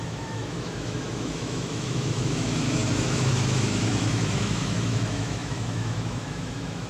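A motor vehicle passing, a noisy rumble that swells to its loudest about three seconds in and then fades away.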